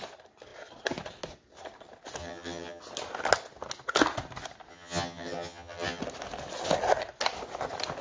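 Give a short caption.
Small cardboard CPU retail box being opened and handled by hand: irregular rustling, scraping and light clicks of the cardboard flaps as they are folded back.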